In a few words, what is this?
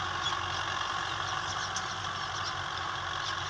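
tractor engine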